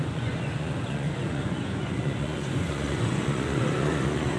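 Steady low rumble of outdoor background noise, with no clear singing.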